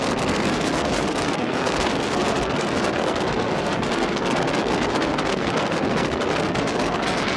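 Steady rushing wind and road noise from a moving bus, heard at its window while the bus travels at speed.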